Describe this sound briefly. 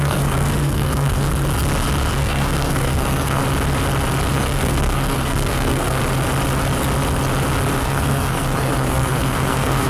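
Yuneec Q500 quadcopter's electric motors and propellers running, heard very loud and close up. It is a steady, noisy whir with a low hum that shifts a little as the drone flies low.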